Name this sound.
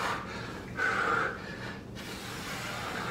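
breathing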